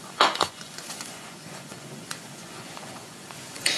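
Handheld hole punch snapping shut through a printed cutout: one sharp click about half a second in, with a smaller click just after as the jaws release, then faint handling ticks.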